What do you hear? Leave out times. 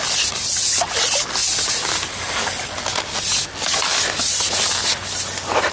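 Landing net with a freshly caught bream being lifted from the water and brought onto the bank: irregular rustling and scraping with scattered sharp clicks and knocks as the net and its handle are handled.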